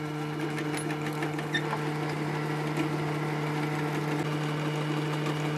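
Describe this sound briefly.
Manual metal lathe running with a steady hum as a tool bit turns down a thin metal firing pin.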